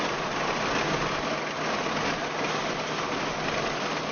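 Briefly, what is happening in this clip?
Subaru being driven at speed: steady road and wind noise with a low, even engine hum underneath.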